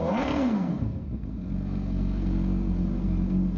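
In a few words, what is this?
motorcycle engine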